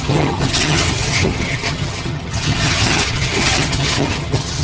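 Plastic wrapping rustling and crinkling as a bagged appliance is handled and lifted out of its cardboard box, with a couple of soft knocks in the first second.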